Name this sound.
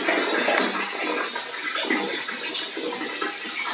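running water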